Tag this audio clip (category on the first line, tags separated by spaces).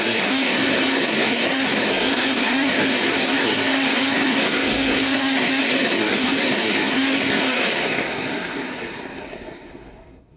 Sound effects > Objects / House appliances
blend blender low-speed Phone-recording turn-off turn-on